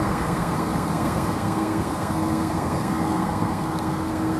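Jet airliner on final approach to land, heard as a steady low rumble with a faint held hum.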